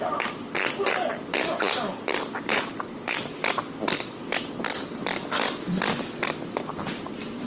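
A long run of short, wet smacking squelches made with a hand, about two a second and fading near the end: a child's hand "fart gun" imitating farts.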